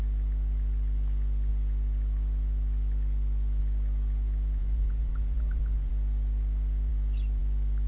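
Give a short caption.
Steady low electrical mains hum with a stack of evenly spaced overtones above it.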